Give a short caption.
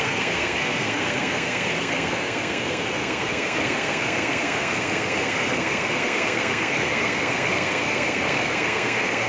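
Small waterfall pouring between boulders into a rock pool.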